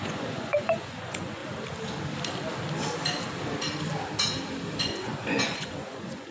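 Tableware clinking at a meal: two sharp, short ringing clinks of dishes about half a second in, followed by a run of softer clicks and scrapes of eating.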